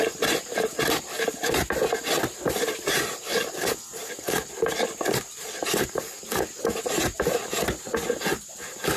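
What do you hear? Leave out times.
Hand tools working wood.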